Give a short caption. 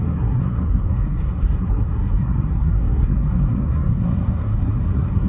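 A car driving steadily, heard from inside the cabin: an even, low rumble of engine and road noise.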